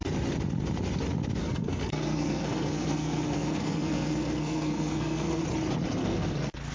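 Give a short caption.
Polaris Hammerhead Mudhead 208R off-road go-kart's single-cylinder 208cc engine running as the kart is driven through mud, its pitch rising and falling with the throttle.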